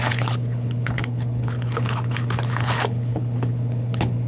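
Cardboard trading-card hobby box being opened and foil card packs handled: rustling and crinkling, loudest in the first half second, then scattered small clicks and crackles. A steady low hum runs underneath.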